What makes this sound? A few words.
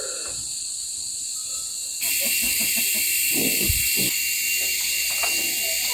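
ambience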